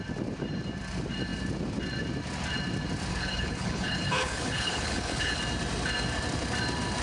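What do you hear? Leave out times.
Freight train passing close by.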